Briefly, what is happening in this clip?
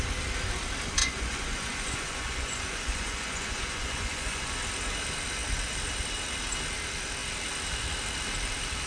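Home-built motorized rail trolley running along old rusty rails. Its wheels make a steady low rumble on the track, with a steady whine over it and occasional light knocks.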